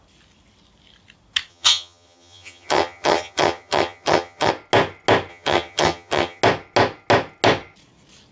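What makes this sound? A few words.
hammer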